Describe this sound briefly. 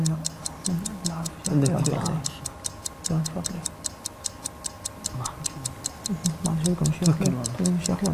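Quiz-show countdown clock effect ticking fast and evenly, timing the team's answer, with the contestants conferring in low voices underneath.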